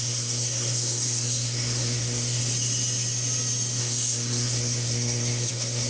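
Vertical band saw running steadily and cutting a curve through a wooden block: a constant low motor hum under the high hiss of the blade in the wood. A single sharp tick near the end.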